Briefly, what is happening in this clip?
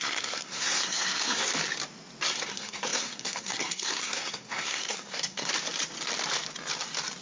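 Aluminium foil crinkling and crumpling as a foil food packet is folded and pinched shut by hand, in irregular rustling crackles.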